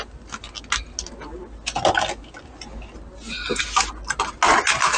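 Plastic takeout containers and lids being handled: scattered light clicks and clatter, busier near the end, with a brief laugh about four seconds in.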